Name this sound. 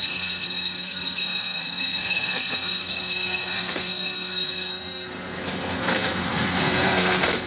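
alarm tone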